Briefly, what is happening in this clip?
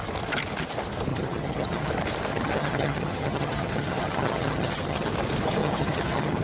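Enduro mountain bike riding down a rough trail: continuous wind buffeting on the microphone and tyre rumble.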